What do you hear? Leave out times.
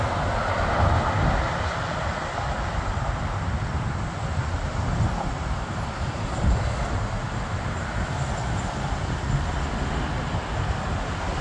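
Business jet engines running at a distance, a steady rushing hiss, with wind rumbling on the microphone.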